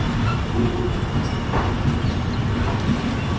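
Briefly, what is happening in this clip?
Running noise of a passenger train heard from an open coach doorway while it moves slowly through a station yard: a steady low rumble with a few sharp, irregular clicks as the wheels cross rail joints and points.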